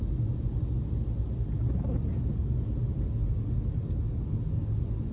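Steady low rumble of a car's engine and tyres on a wet road, heard from inside the cabin.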